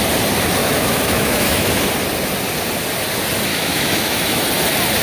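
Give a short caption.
Ocean surf washing steadily onto a sandy beach, with wind on the microphone.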